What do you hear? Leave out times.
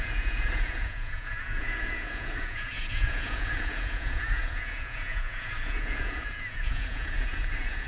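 Wind buffeting the microphone of a camera worn by a downhill skier, as a steady deep rumble. Over it, skis scrape and hiss on hard-packed groomed snow, with wavering squeaky tones from the edges coming and going.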